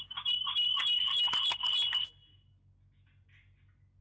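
Steady high-pitched feedback whistle on a phone-in line, with crackly, broken-up sound over it, cutting off a little over two seconds in: the caller's radio set is feeding back into the call.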